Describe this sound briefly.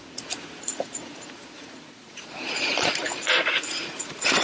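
Rustling and clinking as a half-sewn fabric wallet with metal zipper pulls and plastic sewing clips is handled and turned over.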